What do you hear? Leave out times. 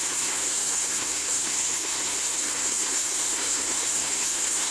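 ORPAT mixer grinder running at full speed, its motor a steady high whir with a hissing rattle as dry cinnamon bark is ground to powder in the large stainless-steel jar.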